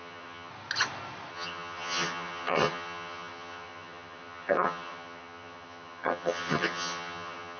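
Sharp knocks and short scrapes of hand tools being handled on a wooden board, one every second or two, the loudest about two and a half seconds in, with a quick cluster of knocks near the end.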